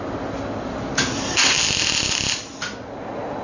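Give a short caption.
Electric arc welder tack-welding steel bumper-bracket pieces held in locking pliers.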